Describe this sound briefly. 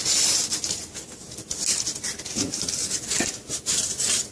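Six-week-old West Highland White Terrier puppies playing with a scrap of paper: many small, irregular ticks from claws on a tile floor, mixed with short rustles and crinkles of paper being pawed and tugged.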